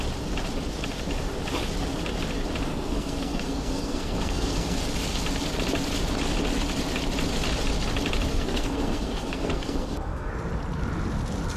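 Mountain bike tyres rolling fast over a wet, gritty gravel track strewn with leaves: a continuous gritty crackle over a low rumble of wind on the bike-mounted microphone. About nine and a half seconds in, the sound turns duller as the high hiss drops away.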